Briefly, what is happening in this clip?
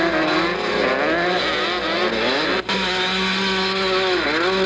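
Motocross motorcycle engines revving and shifting as the bikes race past, their pitch repeatedly climbing and dropping, with the thin sound of a Super 8 film camera's microphone.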